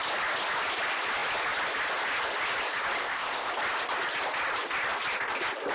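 Audience applauding: many hands clapping steadily, dying away at the very end.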